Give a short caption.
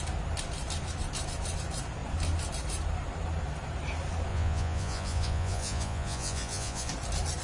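Homemade hand saw, a saw blade fixed in a wooden handle, cutting through PVC pipe with quick back-and-forth rasping strokes. A steady low hum runs underneath.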